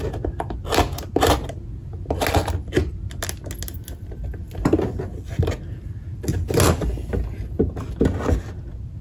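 Cardboard toy packaging being cut and handled: scattered short clicks, snips and scrapes a second or two apart as a small cutter works at the tape holding the cars in the box insert.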